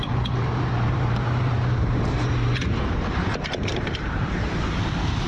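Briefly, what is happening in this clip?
Gas pump dispensing fuel into a car through the nozzle.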